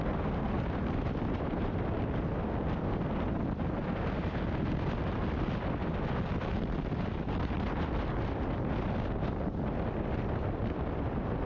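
Steady wind rushing over the microphone on the bow of a bass boat running at speed, with the outboard motor and water noise mixed in underneath.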